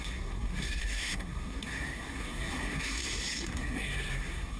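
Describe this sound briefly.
Fishing boat under way at slow trolling speed: a low, steady, muffled rumble of engine and water.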